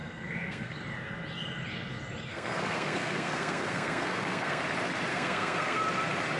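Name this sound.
waterfall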